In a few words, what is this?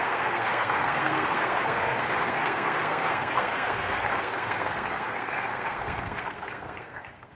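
audience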